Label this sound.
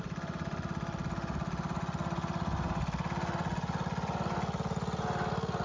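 garden tractor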